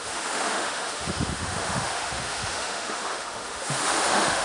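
Small lake waves washing onto a sandy shore, swelling near the start and again about four seconds in, with wind rumbling on the microphone in between.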